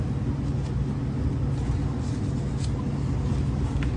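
A steady low hum with a few faint, light taps from wooden frame pieces being handled on a workbench.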